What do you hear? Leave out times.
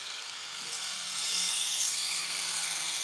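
Angle grinder with a thin cutting disc cutting around a plastic pipe, a high gritty whine as the disc bites.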